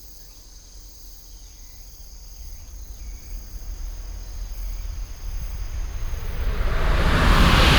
Xinshan Rd., Baoshan Township - In the woods
In the woods, Bird call, Insect sounds, Near the high speed railway, High-speed train passing through, Binaural recordings, Sony PCM D100+ Soundman OKM II
Hsinchu County, Taiwan, 15 September 2017